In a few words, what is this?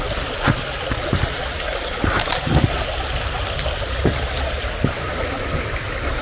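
creek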